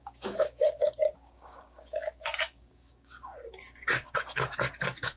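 Canned beans being emptied from the can into a slow cooker crock: short wet plops and squelches in small clusters, then a dense run of them over the last couple of seconds as a second can is poured.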